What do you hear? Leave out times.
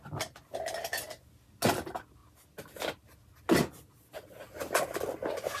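Paper and small craft items handled on a desk.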